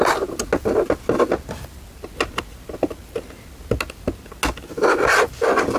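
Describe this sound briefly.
Small plastic parts being handled and fitted together: an OLED display module and the parts of a 3D-printed case give many light clicks and taps with short spells of rubbing.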